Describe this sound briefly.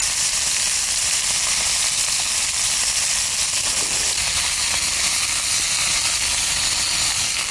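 Wolffish steak and garlic cloves sizzling in oil in a pan over a campfire: a steady frying hiss with a few faint pops.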